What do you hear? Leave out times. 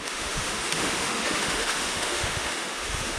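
Small waves washing and splashing against a rocky shoreline, a steady surf noise.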